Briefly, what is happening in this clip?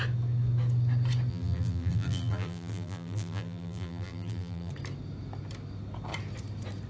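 A Jack Russell terrier panting as it moves about, with many scattered sharp clicks and taps.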